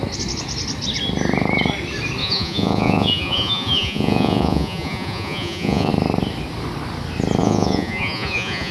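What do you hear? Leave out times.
Tabby cat purring close to the microphone while being stroked.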